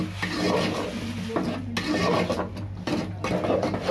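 Metal spatula scraping and stirring a thick khoya, sugar and milk mixture against the sides and bottom of an aluminium pot, in a run of irregular strokes. The mixture is cooking on the flame until the sugar melts.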